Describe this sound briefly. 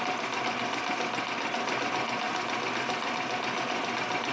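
Metal lathe running steadily, turning down the outside of a steel tube held between the chuck and a tailstock-supported mandrel, with a fast, even mechanical clatter.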